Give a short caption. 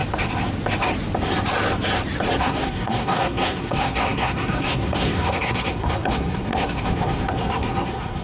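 Pencil sketching on paper.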